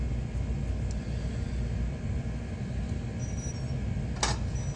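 Steady low background rumble with light handling of a tiny whoop drone, and one sharp plastic click about four seconds in as the drone is set down on the scale's test stand.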